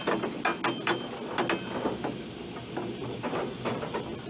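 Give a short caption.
Narrow-gauge steam locomotive Dolgoch, an 1866 0-4-0 well tank, heard from its footplate while moving slowly: irregular metallic knocks, clanks and rattles from the engine and cab over a steady low running noise.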